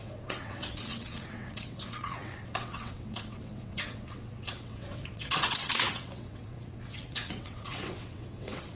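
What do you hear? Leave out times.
A crisp papad being snapped and crushed by hand: scattered short crunches and clicks.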